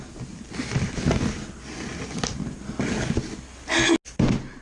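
A sword blade scraping and slicing across a cardboard shipping box, then two sharp hits about four seconds in.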